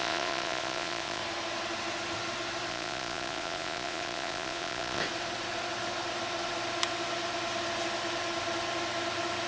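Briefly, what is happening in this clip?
Four Delta AFB1212SH 120 mm fans running at full speed (up to 3400 rpm) through a radiator: a steady rush of air with several steady humming tones from the blades.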